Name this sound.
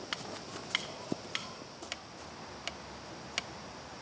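clicks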